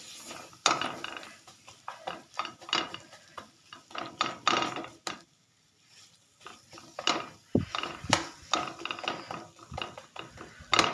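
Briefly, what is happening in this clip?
Slotted spatula scraping and knocking against a stainless frying pan as a thick, sticky date-and-nut mixture is stirred off the heat.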